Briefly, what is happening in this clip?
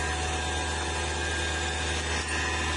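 3-ton forklift's engine running steadily, a low drone with a steady whine over it, as the hydraulics turn the roll clamp's rotator in a test after its seals were replaced.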